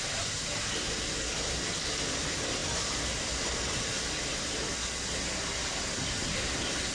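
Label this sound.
putty knife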